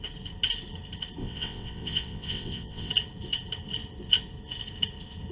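Crickets chirping, short high chirps repeating steadily.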